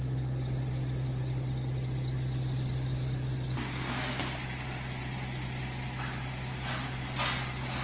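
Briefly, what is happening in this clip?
Septic pump truck's engine and vacuum pump running steadily, a low mechanical drone while the hose draws out the tank.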